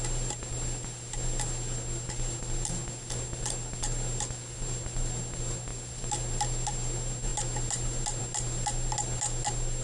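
Irregular sharp clicks and snaps as a carbon electrode is tapped and touched against its contact to strike a carbon arc. The clicks are sparse at first and come much faster from about six and a half seconds in, over a steady low hum.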